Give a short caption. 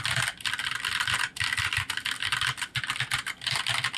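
Typing test on an Armaggeddon SMK-9R low-profile TKL mechanical keyboard fitted with dustproof Autumn Red low-profile switches.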